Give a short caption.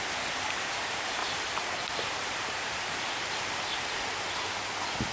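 Steady hiss of light rain falling.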